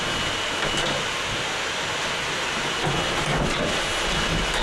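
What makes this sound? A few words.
chair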